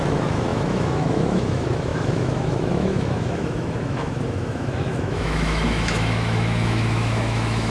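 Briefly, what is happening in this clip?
Steady engine and road noise of a moving motor vehicle.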